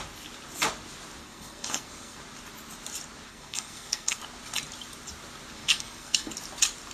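Close-miked eating sounds: biting into skewered spicy seafood and chewing it, with wet smacks and clicks coming at irregular intervals.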